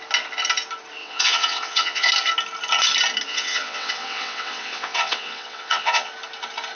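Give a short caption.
Metal clinking and clattering: many short taps of tools and metal parts being handled.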